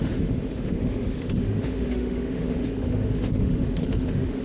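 Safari four-by-four engine running steadily as the vehicle drives along a muddy, rutted dirt track, with a low rumble and scattered short knocks and rattles.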